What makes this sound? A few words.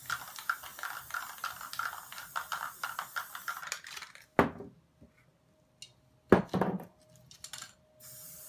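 spray paint can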